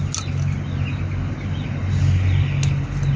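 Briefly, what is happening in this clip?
Small birds chirping in short, quick calls.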